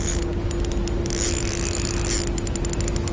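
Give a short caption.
Spinning reel ticking in quick, even runs as its handle is cranked to wind in line during a fight with a hooked mullet. There are two spells of clicking.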